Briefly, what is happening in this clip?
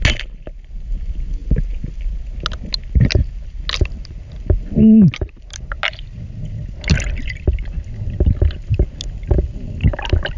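Underwater sound heard through a diver's camera housing.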